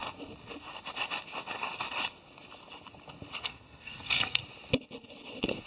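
Scraping, scratching and rattling in a wire-mesh cage trap holding a captured raccoon, as the animal shifts and the cage is prodded. There is a sharp click just after four and a half seconds in and a few thumps near the end.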